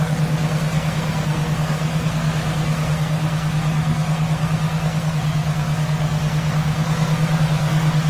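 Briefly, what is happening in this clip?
A 1942 Plymouth coupe's swapped-in 340 Plymouth Duster V8 idling steadily with an even low hum.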